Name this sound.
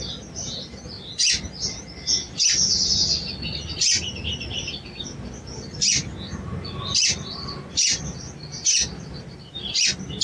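sunbird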